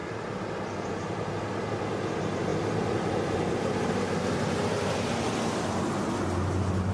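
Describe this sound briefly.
Diesel cargo trucks running as they creep past, one close by.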